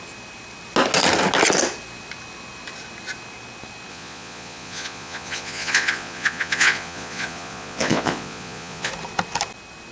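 Small hard plastic toy pieces clicking and clattering as a folding plastic playset is handled: a dense clatter about a second in, then scattered sharp clicks.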